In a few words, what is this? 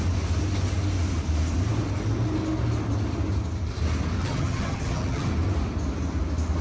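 race car engine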